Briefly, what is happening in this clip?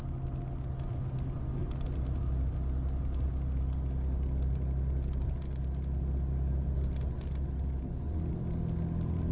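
Inside the cabin of a Mitsubishi Fuso Aero Ace highway coach cruising on the expressway: a steady low diesel engine drone with road and tyre noise. The engine note shifts a couple of times.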